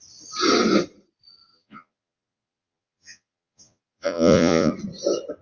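Breathy, unpitched noises from a person close to the microphone, once about half a second in and again near the end, with a few faint clicks between.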